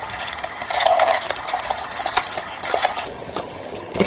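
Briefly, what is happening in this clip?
Cardboard box being opened by hand: flaps and packing rustling and crinkling, with irregular scrapes and sharp knocks.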